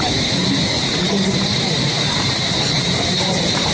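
Insects droning steadily in a continuous high-pitched buzz, over a low, busy background murmur.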